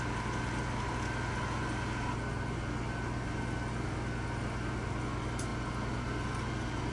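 Electric stand mixer running its meat-grinder attachment, a steady motor hum with a whine as it grinds pork shoulder.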